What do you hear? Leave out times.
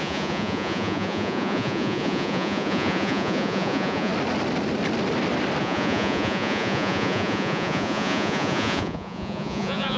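A 1969 VW bus's air-cooled flat-four running while driving, under a steady rush of wind and road noise through the open window.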